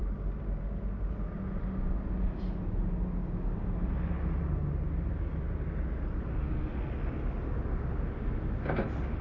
Tsentralnyy rayon, Woronesch, Oblast Woronesch, Russland - Ul. Shishkowa at night
recorded from the window of a panel flat. Construction going on
Voronezh, Voronezh Oblast, Russia, 6 June, ~02:00